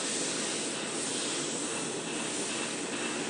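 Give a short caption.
Automatic napkin-making machine running with a steady mechanical noise.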